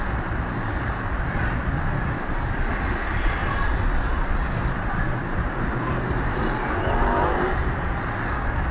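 Steady low rumble of wind buffeting an outdoor nest-camera microphone high on a building.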